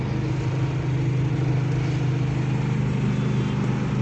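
Engine drone and road noise heard inside the cab of a moving vehicle cruising on a highway, a steady low hum that holds throughout.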